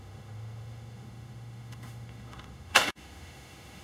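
A steady low hum, with one short, loud, sharp noise about three seconds in that breaks off suddenly.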